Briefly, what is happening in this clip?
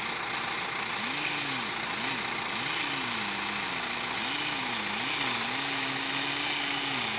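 Chainsaw engine running.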